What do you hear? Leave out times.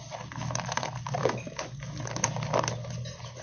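Woven plastic sack crinkling and tearing as hands rip it off a soil-packed root ball.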